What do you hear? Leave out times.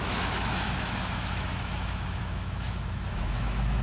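Garbage truck engine running as the truck approaches.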